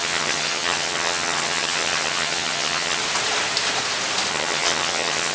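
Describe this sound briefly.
Rain falling steadily, a dense even hiss of drops on hard surfaces.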